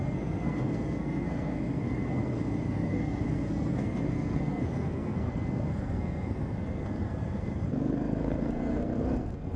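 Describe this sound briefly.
KTM 950 Adventure's V-twin engine pulling steadily as the bike rides along a gravel track.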